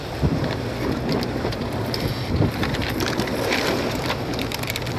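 Wind and choppy sea water splashing against a small boat: a steady rushing noise with scattered small clicks and knocks over a low steady hum.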